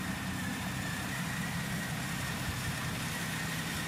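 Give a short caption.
Supercharged 750 cubic inch Ranger V-12 aircraft engine idling steadily, with a steady high whine over the engine note.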